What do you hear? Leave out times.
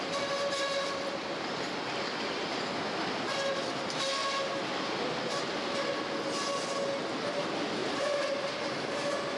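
Morrison-Knudsen 3200-series "L" rapid-transit cars rolling slowly through the tight curves and switches of an elevated junction. Their steel wheels squeal on the curves, the squeal coming and going over and over, above a steady clatter of wheels over the switch points and rail joints.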